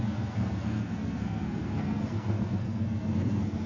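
Lamborghini Aventador SV's V12 idling steadily with a deep, even note.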